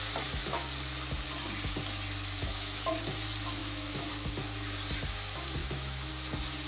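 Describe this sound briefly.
Guava slices sizzling as they stir-fry in oil in a steel kadai over a high flame. A spatula scrapes and knocks against the pan again and again as it turns them.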